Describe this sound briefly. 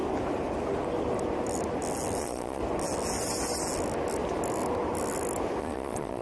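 Spinning reel's drag buzzing in bursts as a hooked sea bass pulls line off against it.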